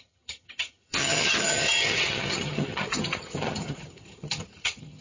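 A few light clicks as the rifle is handled. Then, from about a second in, a fast string of rifle shots at steel plate targets, the plates ringing after each hit under the heavy gunfire. Thick smoke hangs over the targets, the sign of black-powder loads.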